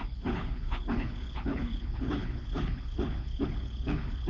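Battery-powered toy steam train running on its plastic track: a steady motor hum with a rhythmic clacking chug about four times a second.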